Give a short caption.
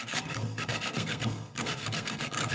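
Jeweler's saw cutting through thin metal sheet in rapid, even back-and-forth strokes, with a few brief pauses, piercing out the background of an engraved design.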